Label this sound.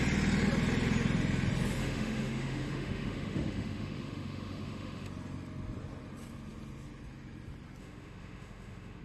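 car engine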